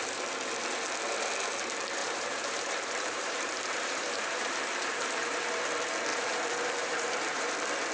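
Steady, dense rattling clatter of small objects falling onto a metal roofing sheet coated with sound-deadening roof paint, with a steady ringing tone running through it.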